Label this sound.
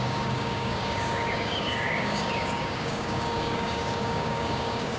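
birds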